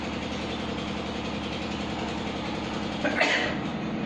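A steady mechanical hum with a constant low tone runs throughout, and a short burst of noise comes about three seconds in.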